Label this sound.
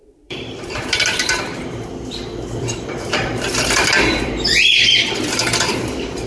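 bird bath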